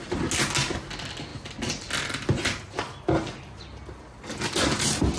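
Plastic wrapping on a box crinkling and rustling as it is slit open with a small blade, in scattered light clicks and crackles.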